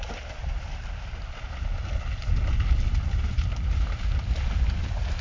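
Wind buffeting the microphone in a heavy, uneven rumble, over the steady rush of shallow creek water running over stones.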